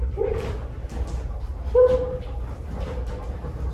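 Aussiedoodle dog whining: three short, high, steady-pitched whines, the loudest about two seconds in.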